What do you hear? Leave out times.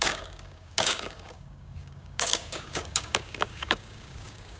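Irregular sharp knocks and cracks of a plastic SMC table fan and its wire grille being struck with a metal club and handled, with long stretches of rapid clatter.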